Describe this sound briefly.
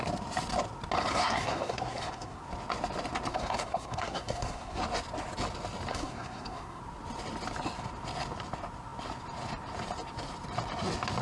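A sheet of origami paper being folded and creased by hand: irregular crackling, rustling and scraping of the paper.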